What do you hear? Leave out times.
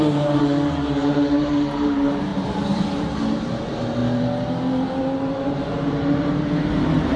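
Cars' engines running at full throttle on a race circuit, repeatedly rising in pitch through the gears and dropping back as the cars shift, lift and pass. Several engines overlap, and the sound never lets up.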